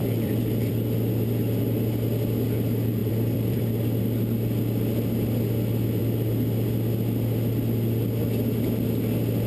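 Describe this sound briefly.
Beech 1900D's twin Pratt & Whitney PT6A-67D turboprop engines and propellers droning steadily, heard inside the cockpit: a strong, even low hum from the propellers over the engine and airflow noise.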